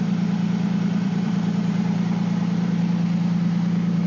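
Nissan RB20DET turbocharged inline-six engine idling steadily, an even, unchanging hum.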